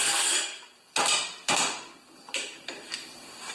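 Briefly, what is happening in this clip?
Cordless driver with a socket extension run in a few short bursts on a carburetor bolt.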